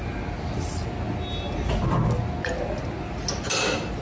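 Battered green chilli pakora dropped into hot frying oil in a steel karahi, giving a short, loud sizzle near the end, after a duller handling noise about two seconds in.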